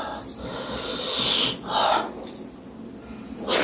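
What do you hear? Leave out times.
Close-up eating sounds of a man eating pork leg in gravy by hand: fingers squelching in the sauce and wet chewing, with soft sticky clicks.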